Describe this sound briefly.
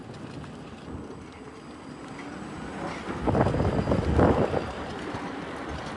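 Eahora M1P electric chopper scooter riding on pavement.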